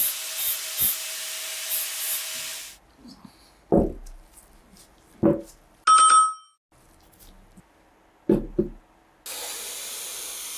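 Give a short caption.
Workshop handling of old rifle parts: light clicks and a sharp knock.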